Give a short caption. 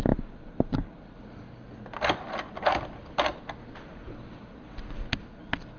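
Handling noise around a phone and handheld camera: scattered sharp clicks and a few short rustles, with no steady tone.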